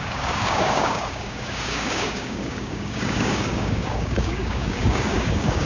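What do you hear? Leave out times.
Wind buffeting the microphone over shallow seawater lapping at a beach.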